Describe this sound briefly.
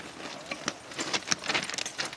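Scattered light metallic clinks and taps of hand tools against the steel rail and weld, coming at irregular intervals.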